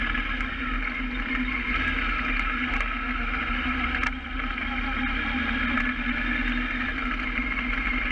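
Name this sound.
motorcycle engine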